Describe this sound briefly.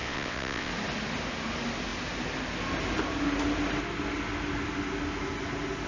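A Paris Métro Line 1 rubber-tyred train running through a tunnel, heard from on board as a steady rumble.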